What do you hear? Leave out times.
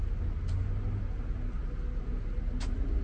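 Steady low rumble of city street traffic.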